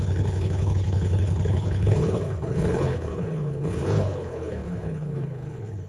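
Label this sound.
UTV engine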